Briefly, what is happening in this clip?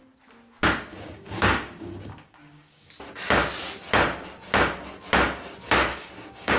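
Hammer blows on solid-wood flooring boards being knocked into place: a dozen or more sharp wooden knocks at uneven spacing, with a brief scraping rub just before the last pair of blows.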